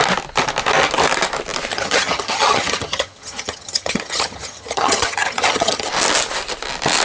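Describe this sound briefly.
Plastic packaging from a Funko Soda figure being handled and crinkled, in irregular bursts of rustling.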